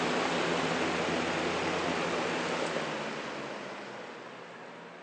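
Box fan running with its air rushing through the fins of a radiator mounted on its front: a steady rush with a low hum underneath, fading over the last two seconds or so.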